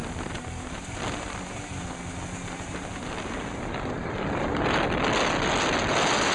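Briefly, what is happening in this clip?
Speedway sedan race car's engine running under racing load, heard from inside the cockpit, with wind buffeting the microphone.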